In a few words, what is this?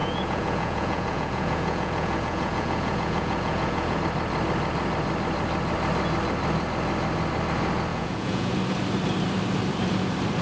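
fire truck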